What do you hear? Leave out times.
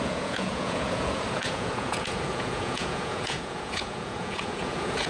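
Kitchen knife chopping red onion on a plate: sharp, irregular clicks as the blade strikes the plate, about fourteen over the stretch, over a steady faint background hiss.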